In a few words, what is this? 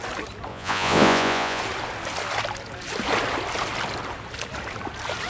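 sea waves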